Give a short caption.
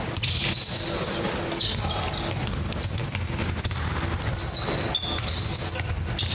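Basketball dribbled on a wooden court, with repeated short knocks of the ball and players' sneakers squeaking on the floor during live play.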